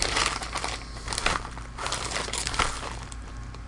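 A small plastic bag crinkling as it is handled and turned over in the hands, in irregular rustles that thin out in the second half.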